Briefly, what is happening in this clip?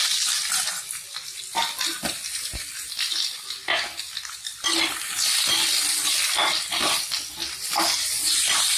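Brinjals, drumstick pieces and green chillies sizzling as they are dropped into hot oil in an aluminium pressure cooker, with many sharp knocks of pieces landing and of stirring against the metal pot.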